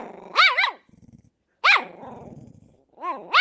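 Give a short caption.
A fox terrier puppy and a chow chow mix dog barking and growling back and forth. About a dozen short, high-pitched barks come in twos and threes, with low growling between them.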